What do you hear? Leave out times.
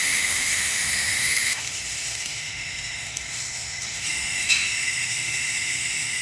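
Water from a garden hose splashing and trickling over a turtle's shell as it is scrubbed with a toothbrush, in short clips that change abruptly.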